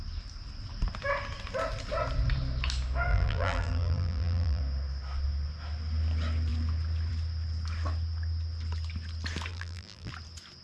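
A Labrador retriever whining and yipping in a quick run of short calls, about a half to three and a half seconds in, with the dog excited. Under it is a steady low rumble.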